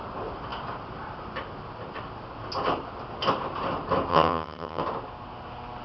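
A handful of light clicks and knocks, bunched from a little under three seconds in to about five seconds in.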